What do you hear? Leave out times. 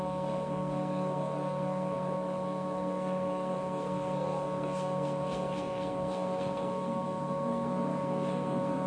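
A steady, fairly quiet hum made of several fixed tones that never change.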